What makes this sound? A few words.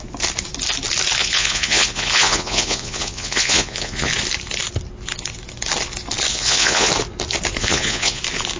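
card pack wrapper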